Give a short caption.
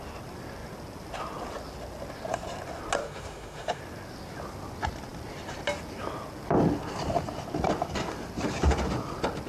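A folding utility knife cutting and scraping through the cardboard wall of a Pringles can, with the can rubbed and shifted on a canvas pad. There are scattered sharp clicks and knocks throughout.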